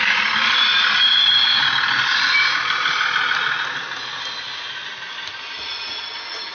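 Model Bachmann Class 150 diesel multiple unit running by, its DCC sound decoder playing an SWD Class 150 diesel engine sound file through small speakers, with wheel and motor noise on the track. The sound fades as the train moves away, with a brief high whistling tone about a second in.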